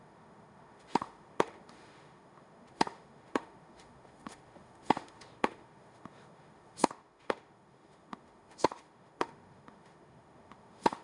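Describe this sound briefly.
A tennis ball rallied off a wall with a racket: sharp pops from the racket strikes, the ball hitting the wall and bouncing on asphalt.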